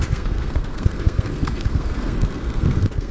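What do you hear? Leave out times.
Busy city street ambience: steady traffic noise with a low rumble and scattered short knocks.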